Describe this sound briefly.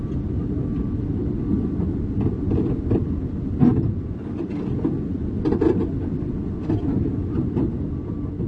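Komatsu PC200 excavator's diesel engine running as the machine tracks down off a truck's steel deck.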